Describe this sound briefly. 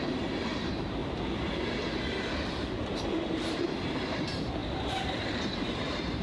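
Freight train of autorack cars and boxcars rolling past, a loud steady rumble with the wheels clicking over rail joints.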